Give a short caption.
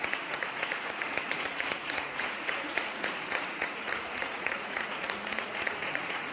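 Audience and cast applauding.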